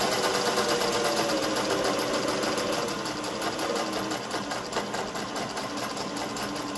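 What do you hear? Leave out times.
Singer 401A slant-needle sewing machine running at a steady speed, stitching a cam-driven diamond pattern at wide stitch width: the motor whirs under a fast, even needle ticking.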